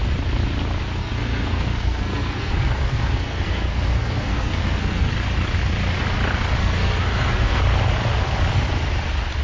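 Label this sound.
airplane engine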